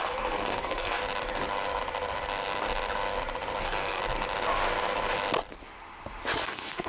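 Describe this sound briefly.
Kitten fur rubbing and scraping against the camera microphone.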